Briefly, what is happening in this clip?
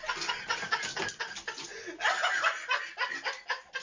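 Laughter in repeated bursts over rustling and knocking as a cat scrambles and pushes into a cluttered gap.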